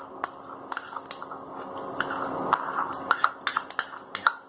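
A metal spatula and spoon clinking, tapping and scraping against a stainless steel kadai and bowl as whisked curd goes into the pan of fried nut paste, with sharp irregular clicks and a brief hiss about two seconds in.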